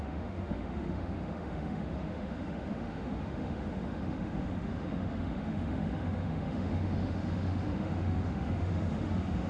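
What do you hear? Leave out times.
A train approaching.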